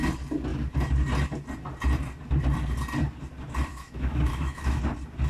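Bosch front-loading washing machine mid-wash: the drum turning and tumbling wet, sudsy laundry, with water sloshing and uneven thuds as the load drops.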